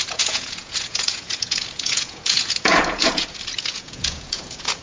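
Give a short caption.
3D-printed plastic Hoberman sphere links handled and snapped together by hand: a faint, irregular run of small clicks and light rattling.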